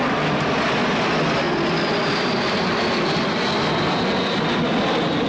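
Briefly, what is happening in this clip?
Formation of L-39 Albatros jet trainers flying past: a very loud, steady jet rush from their turbofans, with a high whine that slowly falls in pitch as they go by.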